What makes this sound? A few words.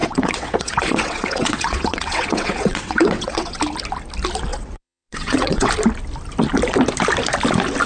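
water pouring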